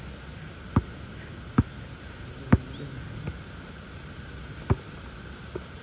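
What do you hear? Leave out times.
Basketball dribbled on an asphalt court.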